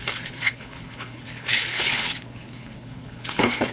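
A small cardboard mailer box being handled and opened, with a short rustle of paper and cardboard about two seconds in as a tissue-paper-wrapped package comes out, and a few light taps and clicks of handling.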